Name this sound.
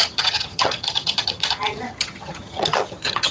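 leather hand tool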